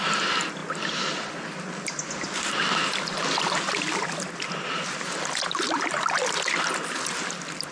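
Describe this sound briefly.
Kayak paddle dipping and splashing in river water at irregular strokes, over a steady wash of current around the hull.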